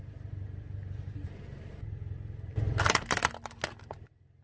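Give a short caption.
Car tyre rolling slowly over hard plastic toys, the plastic cracking and snapping loudly several times over a low steady engine rumble. The sound breaks off into short silences between separate crushes.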